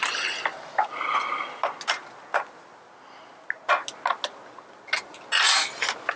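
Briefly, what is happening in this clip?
Light clicks and short rattles from a Stihl MS 170 chainsaw's chain and side-mounted tensioner being worked by hand as the chain is tensioned on the bar, with a few sharper clicks spread through.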